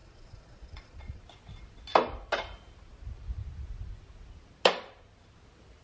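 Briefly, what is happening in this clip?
A fat-bike wheel and tire being handled while a rag is pulled out from under the freshly seated tire bead.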